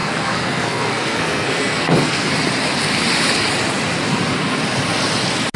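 Steady background noise, broken by a single sharp bang about two seconds in.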